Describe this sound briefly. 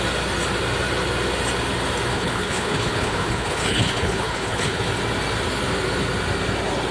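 A vehicle's engine running steadily, with tyre and road noise, heard from inside the cab while driving on a wet road.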